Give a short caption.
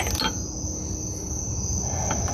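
Ratchet socket wrench clicking in short runs as the lower thermostat-housing bolt is tightened.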